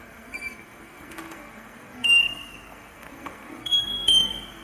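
A few short high-pitched beeping tones, with faint clicks in between.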